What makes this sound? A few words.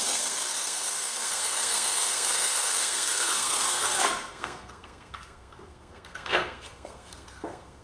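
power drill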